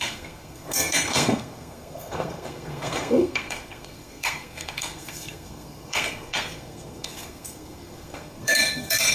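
A spoon scraping and clinking against a glass dish while scooping diced salmon, in scattered short strokes, with a louder run of clinks near the end.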